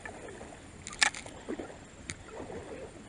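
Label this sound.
fishing reel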